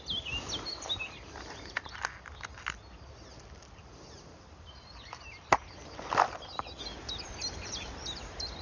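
Small birds singing in short chirps over a steady outdoor hiss, with a few sharp clicks and rustles as fishing tackle is handled; the loudest is a single sharp click about five and a half seconds in.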